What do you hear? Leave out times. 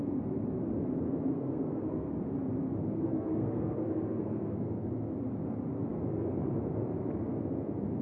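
Engine of a small open-cockpit racing sports car, likely a Lotus 23, running on the track as a steady drone.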